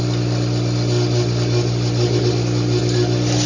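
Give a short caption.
Electric beard trimmer running with a steady buzz.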